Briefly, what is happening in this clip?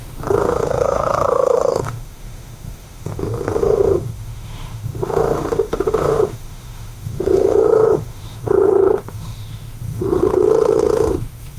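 Domestic tabby cat purring steadily.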